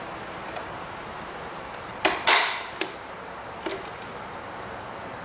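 Plastic parts of a robot vacuum cleaner being handled and clicked into place: a sharp snap about two seconds in, then a short rattle and two lighter clicks, over a steady hiss.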